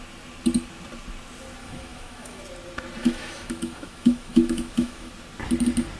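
Scattered short clicks of a computer mouse, a single one early and a quick run of them in the second half.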